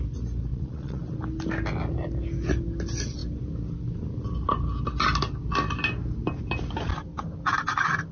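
Wet cat food being scooped from a tin can into a metal bowl, with scattered light metal-on-metal clinks, and a cat eating from the bowl. A quick cluster of clinks comes about eight seconds in.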